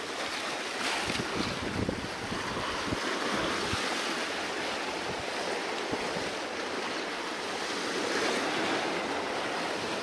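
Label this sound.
ocean waves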